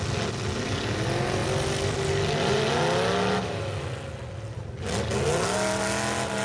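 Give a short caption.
Engines of full-size demolition-derby pickup trucks revving hard and dropping back again and again.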